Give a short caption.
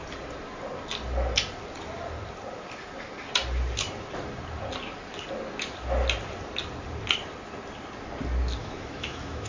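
Wet hand-eating sounds: fingers squishing and mixing rice with egg curry on a plate, with many sticky clicks and mouth smacks.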